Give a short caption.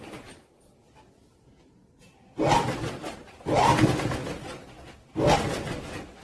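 Sewing machine stitching a neckline in short runs.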